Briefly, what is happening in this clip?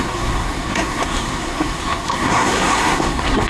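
Handling noise from a folding kayak's front frame section being worked into its hull skin.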